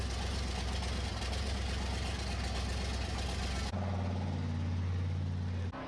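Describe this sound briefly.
A race car's engine idling loudly with a fast, even pulsing rumble.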